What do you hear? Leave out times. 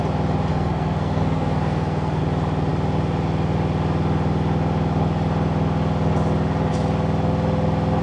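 2017 Harley-Davidson Road Glide Special's Milwaukee-Eight V-twin running at a steady cruise.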